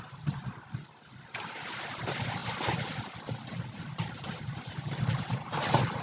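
Dry bamboo leaf litter rustling and crunching as it is stepped on and stirred. It starts abruptly about one and a half seconds in and carries scattered sharp clicks and crackles.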